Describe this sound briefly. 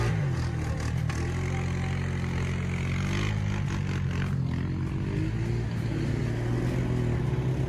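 Honda 520 ATV's single-cylinder engine revving up and down under load as the quad spins through a mud hole, its tires churning and throwing mud and water.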